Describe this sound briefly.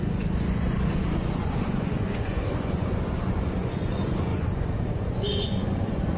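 Ride on a motorcycle through town traffic: the bike's engine runs steadily under traffic noise, and short high horn beeps sound a few times, the last one held a little longer.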